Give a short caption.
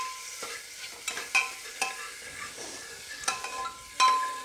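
Metal spoon stirring chicken pieces frying in ghee and masala paste in an aluminium pressure cooker: irregular scrapes and clinks against the pot, some ringing briefly, over a light sizzle.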